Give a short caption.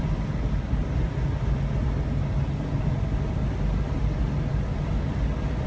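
Inside the cabin of a 2001 Porsche 911 at track speed: the flat-six engine runs hard under loud wind and road rush.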